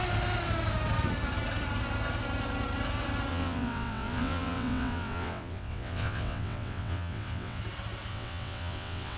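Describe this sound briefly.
The 1927 Indiana dump truck's engine running.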